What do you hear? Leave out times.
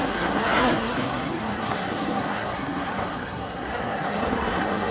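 Four Engine Alliance GP7200 turbofans of an Airbus A380-861 at takeoff thrust as the airliner climbs out and passes close by.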